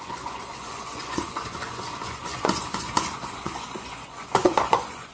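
Light clinks and knocks of a glass jar and a plastic container being handled, over a steady hiss, with a cluster of sharper knocks near the end.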